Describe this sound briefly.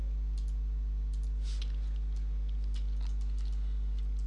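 A few scattered clicks from a computer mouse and keyboard as a point is picked and moved in a CAD program, over a steady low hum.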